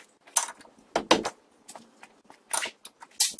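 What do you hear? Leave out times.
Aerosol spray can hissing in short spurts onto a tie rod end, between light metallic clinks of hand tools.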